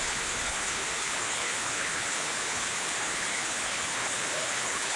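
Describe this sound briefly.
Steady, even hiss with no distinct events, strongest in the high range.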